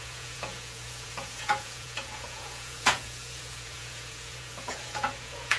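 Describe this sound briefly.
Wooden spoon stirring sliced bell peppers and onions frying in a sauté pan: a steady sizzle with irregular taps and scrapes of the spoon against the pan.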